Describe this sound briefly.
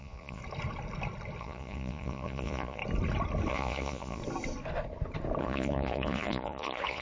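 Scuba diver breathing through a regulator underwater.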